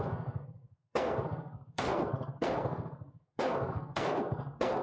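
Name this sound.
pistol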